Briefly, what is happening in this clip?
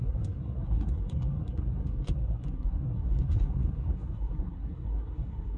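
Steady low rumble of road and engine noise inside a moving car's cabin, heard throughout without any marked change.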